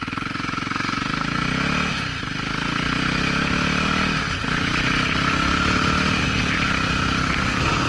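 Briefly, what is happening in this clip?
Voge 300 Rally's single-cylinder engine idling.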